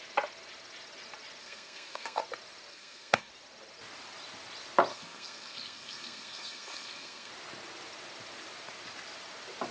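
Scattered sharp knocks of wood on wood: a single knock, a quick cluster of light taps, then a louder knock and a last lighter one, as a small wooden door frame and board are handled. A run of faint high chirps sounds in the middle.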